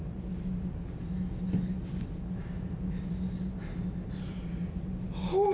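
A low steady hum with a few faint breaths, then, about five and a half seconds in, a person's short, loud voiced gasp.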